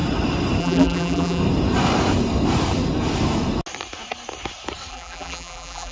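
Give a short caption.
A train running on the track at a heritage railway station.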